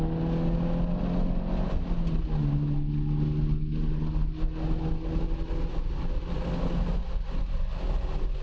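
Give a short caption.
2014 Subaru BRZ's flat-four engine heard from inside the car under hard acceleration.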